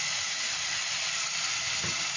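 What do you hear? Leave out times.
Tomato-and-spice masala sizzling steadily as it fries in oil in an aluminium pot, with a steel ladle stirring and scraping through it.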